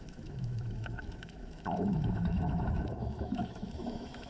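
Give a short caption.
Underwater bubbling and gurgling from a diver's exhaled air.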